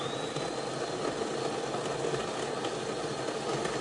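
De'Longhi PrimaDonna Elite's built-in grinder grinding coffee beans for a latte. It is a loud, steady grinding with a thin high whine, starting suddenly.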